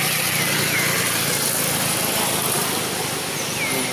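A motor vehicle engine gives a steady low hum that fades away over the first two seconds or so. Several short, high, falling chirps sound over it.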